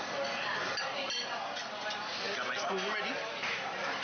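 Metal cutlery clinking against a ceramic plate a few times while cutting into a stack of pancakes, the sharpest clink ringing briefly about a second in.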